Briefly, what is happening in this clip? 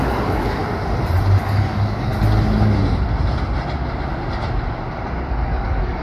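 Long Island Rail Road train passing by.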